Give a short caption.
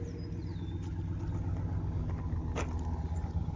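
1968 Ford Galaxie's 390 four-barrel V8 idling steadily.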